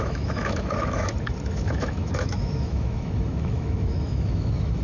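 Steady low outdoor rumble with a run of small sharp clicks and crunches over the first two and a half seconds, then only the rumble.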